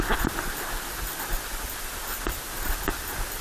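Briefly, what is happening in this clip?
Thumps and knocks of an action camera strapped to a running Groenendael Belgian Shepherd, with the dog's paws on dry leaf litter and a low rumble of movement.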